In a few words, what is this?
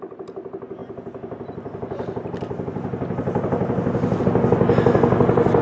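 helicopter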